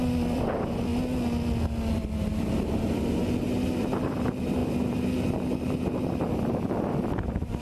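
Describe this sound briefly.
Quadcopter's four brushless 1100kv motors spinning 10x5-inch propellers, heard from the onboard camera.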